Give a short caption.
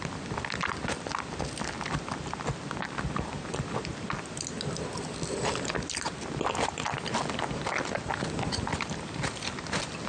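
Close-miked chewing of a mouthful of raw salmon sashimi: wet mouth sounds with irregular small clicks.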